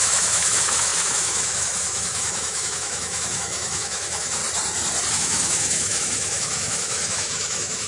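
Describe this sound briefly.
Garlic clove-breaking and grading machine running, a steady loud hiss with a low mechanical rumble underneath as cloves pour from its chutes.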